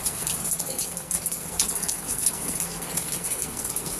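Steady rain falling, with frequent close raindrops ticking sharply.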